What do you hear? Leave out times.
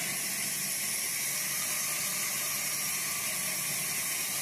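Sawmill band saw running and cutting a teak slab.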